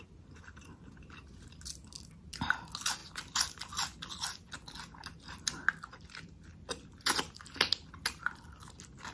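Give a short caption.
Close-up chewing and mouth sounds of a person eating chicken adobo.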